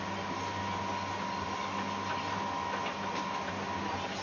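Xhorse Dolphin XP005 key cutting machine's motors whining steadily as its probe traces the original key during key learning. The whine stops near the end, with a couple of light clicks.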